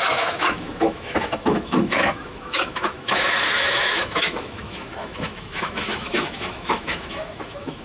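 Cordless impact driver spinning valve cover bolts down in two short runs of about a second each, one at the start and one about three seconds in, stopped before its hammering action kicks in. Light clicks in between.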